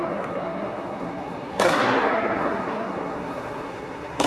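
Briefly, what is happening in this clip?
Honour guard's slow ceremonial goose-step.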